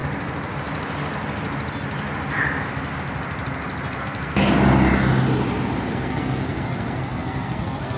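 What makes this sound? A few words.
engine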